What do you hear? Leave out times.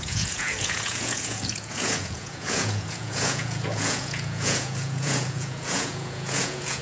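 Small banana pieces deep-frying in a wok of hot oil, sizzling and bubbling.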